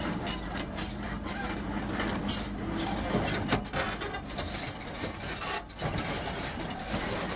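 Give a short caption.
Komatsu PC210 hydraulic excavator working, its diesel engine running under a dense, continuous clanking and rattling of steel crawler tracks and metal parts.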